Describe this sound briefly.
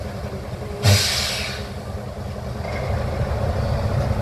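MDHB No. 45, a Hudswell Clarke diesel shunting locomotive, running slowly toward the listener.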